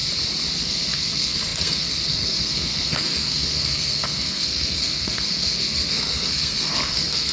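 Cicadas singing in a steady, dense high chorus, with a single sharp click about three seconds in.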